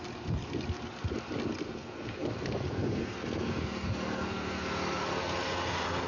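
A drink being shaken hard in a steel shaker, its contents knocking and sloshing in irregular thuds, over a steady low hum.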